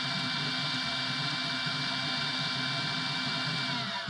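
FDM 3D printer running mid-print: a steady stepper-motor whine over hiss, with a busy, fluttering low hum from the moving axes. Near the end the whine glides down in pitch as the motion slows.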